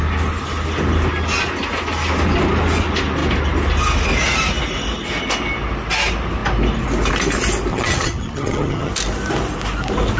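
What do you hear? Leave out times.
1928 Plymouth HLC-2 25-ton locomotive rolling slowly along jointed track and over a switch. Its engine gives a steady low drone throughout, under frequent clanks and clicks from the wheels and rail joints.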